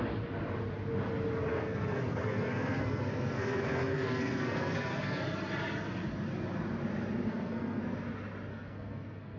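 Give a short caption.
A propeller airplane flying over.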